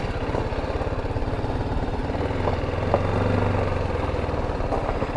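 Single-cylinder engine of a BMW G310GS motorcycle running at low revs with an even, rapid pulse as the bike rides off, heard from a camera mounted on the bike.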